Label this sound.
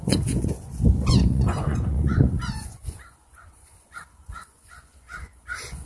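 animal call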